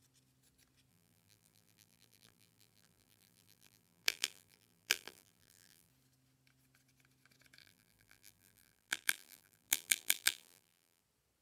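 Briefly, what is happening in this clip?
A plastic spatula scratching powder eyeshadow out of the pans of a palette, faint and scratchy, over a low steady hum. Sharp clicks and taps break in.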